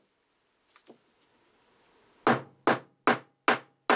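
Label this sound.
pliers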